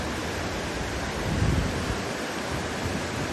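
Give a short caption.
Dynjandi waterfall and the cascades below it: a steady, loud rush of falling and tumbling water, with low swells now and then from wind buffeting the microphone.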